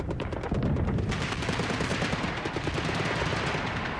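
An Apache Longbow's 30 mm chain gun firing a sustained rapid burst, the shots running together into a continuous rattle, with a harsh hiss joining in about a second in.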